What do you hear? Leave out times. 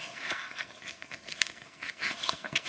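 Pages of a small paper booklet being flipped through by hand: a string of soft rustles and sharp page flicks, on and off.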